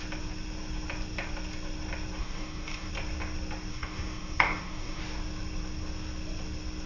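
Spoon stirring dry yeast and water in a small bowl, clicking lightly and irregularly against the bowl, with one louder click about four and a half seconds in, over a steady low hum.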